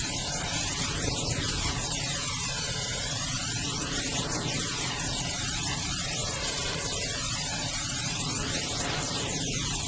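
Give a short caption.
Steady hiss with a low hum underneath, evenly loud throughout.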